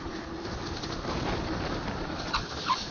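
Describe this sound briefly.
Bobsleigh runners rumbling and scraping along the ice track at speed, heard from inside the sled, with several sharp knocks as it jolts through the run.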